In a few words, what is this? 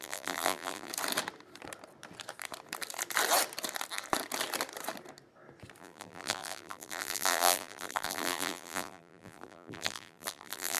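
card pack wrapper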